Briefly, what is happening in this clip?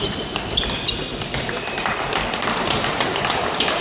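Table tennis rally: the ball clicking sharply off the bats and the table in an irregular patter.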